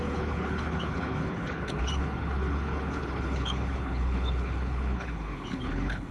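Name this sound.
backhoe engine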